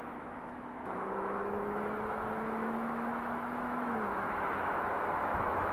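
Road traffic noise: a steady roar of passing vehicles, with one engine's hum that drops in pitch as it goes by about four seconds in.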